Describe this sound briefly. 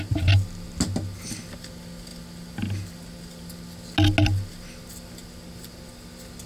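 Handling noise of tools and sanding discs on a work surface.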